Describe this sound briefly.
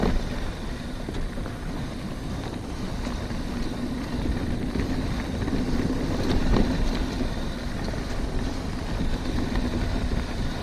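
Mountain bike rolling downhill on a dirt trail, with tyre and wind noise and a steady tone from disc brake pads rubbing on the rotors. A couple of sharp knocks come from the bike going over bumps.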